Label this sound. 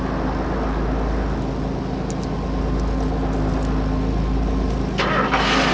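car door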